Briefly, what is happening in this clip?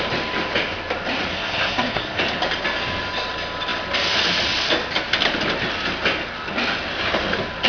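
Insulin unibody syringe assembly machine running: a continuous busy rattle and clicking of parts and actuators, over a steady faint tone.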